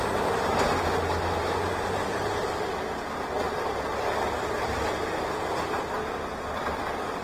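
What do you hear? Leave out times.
Heavy diesel machinery running steadily at a work site.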